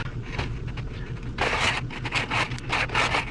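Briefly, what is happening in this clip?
Metal wire being worked and cut with a hand tool to make lure eye hooks.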